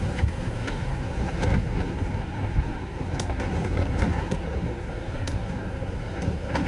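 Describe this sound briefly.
CAT 320D excavator's diesel engine running steadily under a constant whine, with scattered sharp knocks of stone on stone and metal.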